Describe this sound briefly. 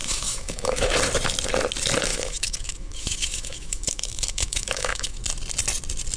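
Reformed blocks of baking soda, cornstarch and gym chalk being crushed and squeezed by hand in a bowl: dry crunching and crumbling made of many small sharp crackles, with a few short quieter pauses.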